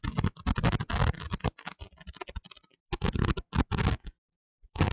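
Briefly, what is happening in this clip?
Harsh crackling static across the whole range, cutting out to silence again and again at irregular moments.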